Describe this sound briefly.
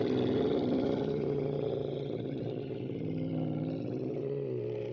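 A monster groan made from a human voice recorded and processed.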